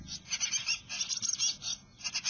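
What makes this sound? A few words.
blue tit nestlings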